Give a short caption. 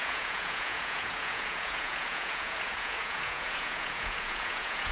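Concert audience applauding, a steady, even clapping.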